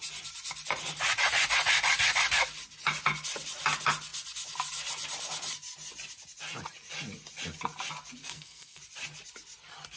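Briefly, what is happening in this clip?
Hand-sanding a small wooden card-case part.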